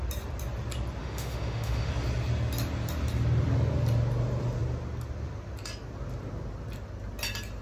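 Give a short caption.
Spoon and fork clinking and scraping against plates as two people eat, in short scattered clicks.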